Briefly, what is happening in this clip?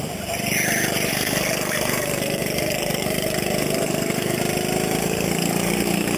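Go-kart engine running hard under the driver.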